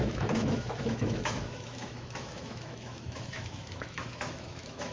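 A loaded metal shopping cart rattling and clattering as it is pushed, with a bunch of louder knocks in the first second and a half and lighter clicks after, over a steady low store hum.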